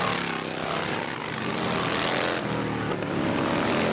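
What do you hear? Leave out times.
A steady stream of motorcycles, mostly cruisers and touring bikes, riding past one after another at parade pace: many engines running at once, each one's pitch rising and falling as it comes by and moves off.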